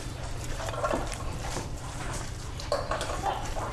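Fresh cheese curds being stirred and squished by hand in a cloth-lined colander to mix in salt: soft, irregular squishing and cloth rustling with a few light knocks, over a steady low hum.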